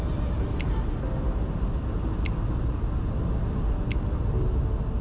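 Road noise inside a moving car's cabin: a steady low rumble of tyres and engine. A light, sharp tick repeats about every second and a half.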